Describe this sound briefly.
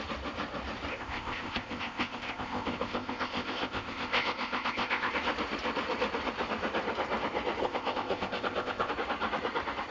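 Steam locomotive working away into the distance, its exhaust beating fast and evenly.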